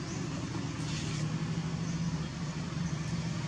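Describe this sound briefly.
Steady low motor rumble with a hum and an even hiss, with a few short, rising high chirps over it.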